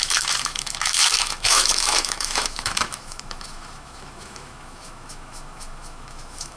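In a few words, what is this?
card pack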